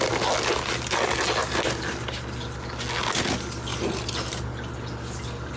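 Gloves being pulled on over the hands: irregular crinkling and rustling, busiest in the first two seconds with a sharp snap near the two-second mark and another burst a little after three seconds, then dying away.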